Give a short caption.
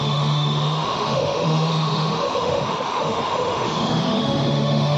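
Handheld electric power tool's motor running continuously while working the enclosure board, its pitch dipping and recovering as it takes load.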